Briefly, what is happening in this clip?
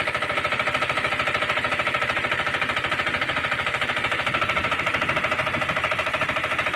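Small engine-driven water pump running steadily, its engine giving a rapid, even knocking as it draws water out of the pit through its suction hose.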